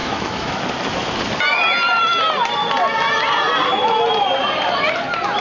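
A steady rushing outdoor noise, then, from just under one and a half seconds in, a crowd of children shouting and cheering, many high voices overlapping.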